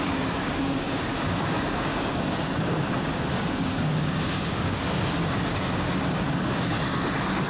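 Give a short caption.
Freight train of autorack cars rolling past close by, its wheels running steadily on the rails.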